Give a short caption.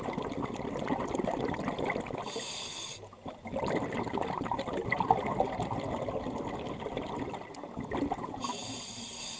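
Scuba diver breathing through a regulator underwater.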